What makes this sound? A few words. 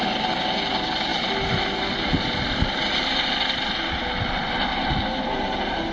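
helicopter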